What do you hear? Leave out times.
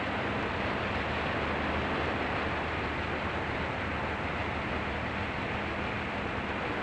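Steady rushing noise of wind and churning sea on a moving ship, with a faint low hum underneath.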